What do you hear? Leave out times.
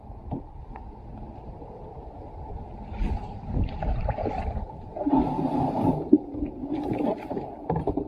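Open canoe being paddled in the rain: paddle strokes splashing in the water, irregular knocks of the paddle against the hull, and a steady low wash of rain and wind. The strokes and splashes come in louder stretches.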